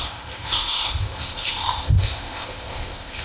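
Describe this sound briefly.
A sheet of paper being handled and slid across a wooden desk.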